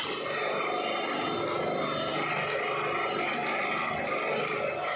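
Twin-shaft shredder running under load, its cutter blades tearing through plastic shampoo and lotion sachets. It is driven by a 5000-watt electric motor through a WPA 120 worm gearbox, giving a steady hum under the dense crunching of the plastic.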